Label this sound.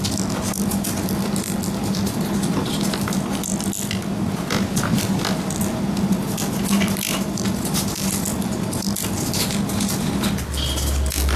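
wire handling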